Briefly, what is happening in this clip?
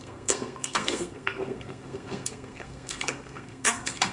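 Close-miked wet chewing and lip-smacking of a person eating lobster meat dipped in cheesy Alfredo sauce.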